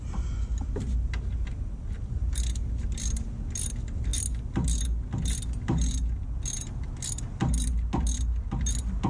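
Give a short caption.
Ratchet wrench clicking in quick runs of even clicks, with pauses between runs, as bolts at the alternator are backed off. A low rumble runs underneath.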